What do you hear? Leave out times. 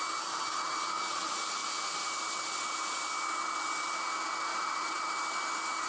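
Black & Decker Stowaway 1200 travel hair dryer running steadily with a rush of air and a high motor whine.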